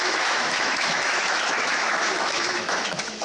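Audience applauding, thinning out and dying away near the end.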